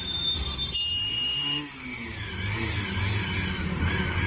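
Motorcycle engine running and revved, rising and falling in pitch about a second in; the bike had refused to start and has just been fixed.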